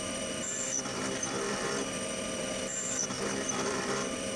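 CNC vertical milling machine cutting an aluminum part: a steady spindle whine, with a cutting pass that repeats about every two seconds, each bringing a short high tone that steps down in pitch.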